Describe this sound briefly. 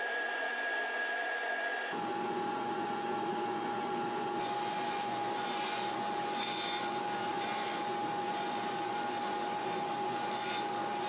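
Table saw running with a steady high whine.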